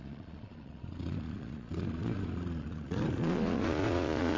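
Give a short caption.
An engine runs with a rough, uneven low note.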